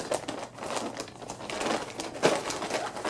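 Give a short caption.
Yarn subscription packaging being unwrapped: irregular crinkling and rustling of wrapping and a plastic bag being handled and pulled open.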